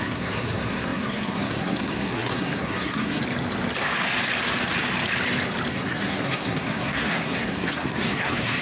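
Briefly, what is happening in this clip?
Water trickling steadily.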